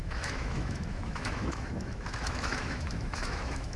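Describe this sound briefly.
Mountain bike rolling fast down a dirt and gravel trail: heavy wind rumble on the rider's clip-on microphone, with tyres crunching over loose stones and the bike rattling in quick, irregular clicks and knocks.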